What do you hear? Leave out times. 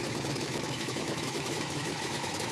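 572 cubic-inch Hemi V8 crate engine with two four-barrel carburetors, running on an engine stand through short headers and small mufflers.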